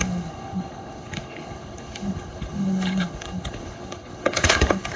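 Hard plastic clicks and rattles of a VHS clamshell case being handled: one sharp click just after the start, scattered light ticks, and a louder cluster of clacks about four and a half seconds in.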